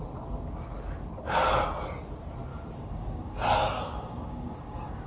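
A man breathing heavily from exertion: two deep exhalations, about two seconds apart.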